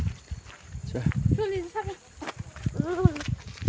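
Footsteps on a dirt road, with a few short high-pitched calls about one and a half and three seconds in.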